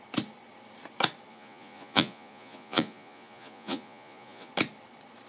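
Football trading cards being flipped through one at a time, each card moved from the front of the stack to the back with a short, sharp snap. There are seven evenly spaced snaps, about one a second.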